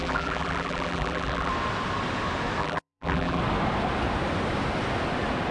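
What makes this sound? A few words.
water park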